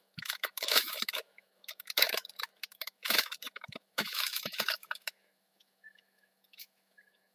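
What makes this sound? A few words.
foil wrapper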